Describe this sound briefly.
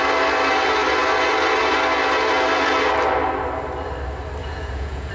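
Norfolk Southern diesel freight train approaching, its locomotive's multi-note air horn sounding a long blast, a short one and another long one, the grade-crossing signal pattern. Between blasts the low rumble of the diesel engines grows louder as the train nears.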